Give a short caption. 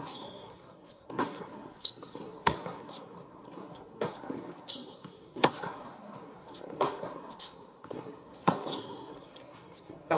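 Tennis rally on an indoor hard court.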